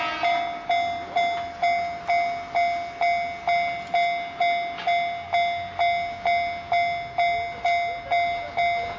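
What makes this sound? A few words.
train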